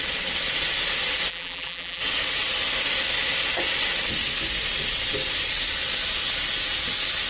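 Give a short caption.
Sausages, bacon and mushrooms in butter sizzling steadily in a rectangular frying pan on a gas stove, with an occasional light tap of tongs turning the mushrooms.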